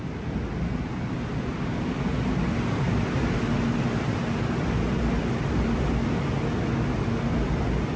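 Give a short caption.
Seoul Subway Line 4 electric train pulling into the station.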